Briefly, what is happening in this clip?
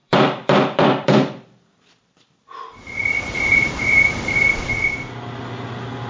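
Mallet tapping glued wooden inlay pieces down into their routed pockets.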